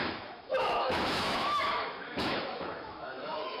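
Loud slams of wrestlers' bodies hitting the wrestling ring, about three impacts (at the start, just under a second in, and about two and a half seconds in), with voices over them.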